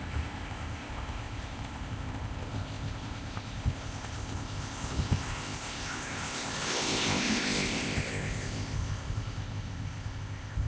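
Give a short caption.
Steady rain with the hiss of traffic on a wet road.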